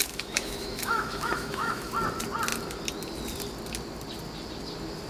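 A bird calls four times in quick succession, about one to two and a half seconds in. Around the calls come scattered light clicks and crumbles of coarse, gritty potting mix and roots being worked apart by hand.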